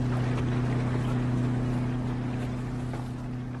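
Steady low hum of a boat's engine with a soft background wash, from the film's soundtrack.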